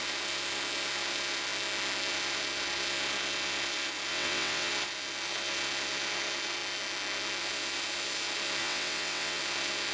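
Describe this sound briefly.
AC TIG welding arc on aluminium. After a couple of short bursts as it strikes.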